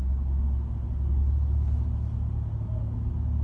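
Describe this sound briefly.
Low diesel rumble of locomotive 408 and ABH railcar No. 204 pulling out of the station, swelling and easing as the train moves off.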